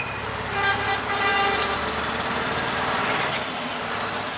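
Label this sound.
air horn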